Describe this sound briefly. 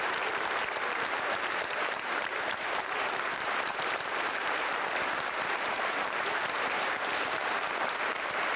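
Sustained applause from a large congregation inside a church.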